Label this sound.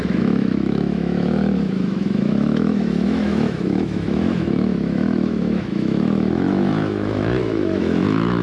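motorcycle engine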